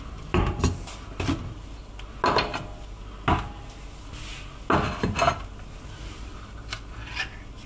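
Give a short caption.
Kitchen clatter: a stainless steel saucepan and a tin of tomatoes knocking and clinking.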